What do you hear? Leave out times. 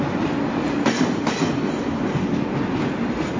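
A train rolling slowly through the station, its wheels clicking over rail joints and points.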